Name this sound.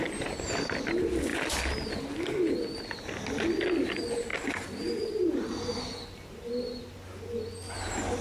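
pigeon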